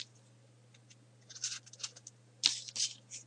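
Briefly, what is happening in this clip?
Folded printer-paper 3D origami units being slid into the pockets of a paper model: faint, short papery scratches and rustles at irregular intervals.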